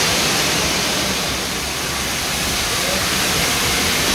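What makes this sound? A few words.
steam locomotive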